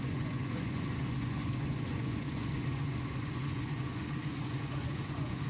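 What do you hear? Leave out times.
Yamaha V6 200 outboard motor running steadily under way, its even engine drone mixed with a constant rush of wind and water.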